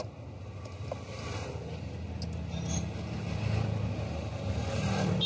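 A few light clicks and taps from car wiring and connectors being handled under the dashboard, over a low steady background hum; the loudest click comes near the end.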